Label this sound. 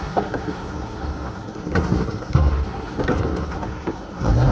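pot hauler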